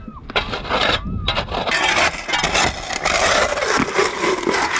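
Digging in wet beach sand on a tidal flat to reach a horse clam: repeated uneven scraping and scooping strokes.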